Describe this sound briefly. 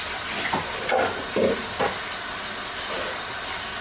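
Dishes being washed by hand in a kitchen sink: a steady hiss of water, with scattered clinks and knocks of dishes and utensils against each other and the sink.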